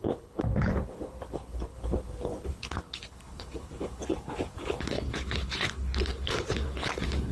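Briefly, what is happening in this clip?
Close-miked crunching bites and chewing of a thin, crisp snack, a dense run of sharp crackles with louder clusters as each new bite is taken.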